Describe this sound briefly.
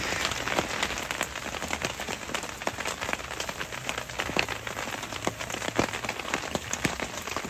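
Rain falling steadily, with many separate drop hits.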